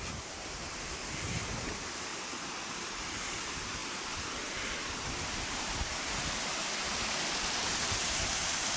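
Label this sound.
waterfall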